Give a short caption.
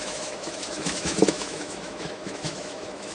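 Mice scrabbling about on wood shavings in a cardboard box.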